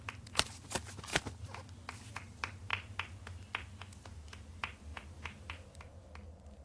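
A spectator's hand claps, about three a second, sharp and uneven in strength, fading away about five and a half seconds in, over a steady low hum.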